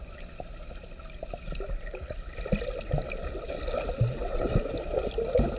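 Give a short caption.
Swimming-pool water sloshing and gurgling, heard muffled through a camera held underwater, over a steady hum.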